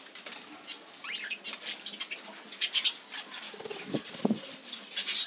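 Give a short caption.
Budgerigars and a cockatiel fluttering their wings as they perch and shift on hands and corn cobs, with many short sharp clicks and a few brief high chirps.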